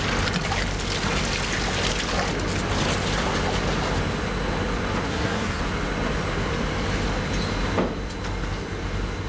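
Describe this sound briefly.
Mortar pump mixer running with a steady machine hum while water from a hose gushes and splashes into the mortar in its filter tank.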